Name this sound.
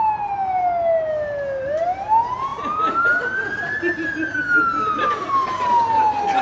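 ambulance siren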